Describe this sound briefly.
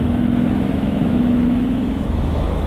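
Diesel shunting locomotive's engine running with a steady droning note as the locomotive moves slowly.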